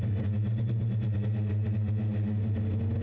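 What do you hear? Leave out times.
Six brushless motors spinning 10-inch propellers on a hexacopter, a loud steady buzz in flight.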